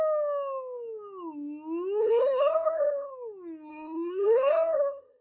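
A woman's voice singing one continuous "ooh" that slides smoothly up and down in pitch, three rises and falls, tracing a looping line drawn on a card as a vocal-exploration exercise. The glide stops shortly before the end, followed by a brief spoken word.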